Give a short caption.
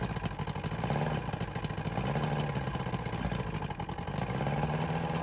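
Evinrude 88 SPL V4 two-stroke outboard cold-started with the key after winter storage. A sharp click.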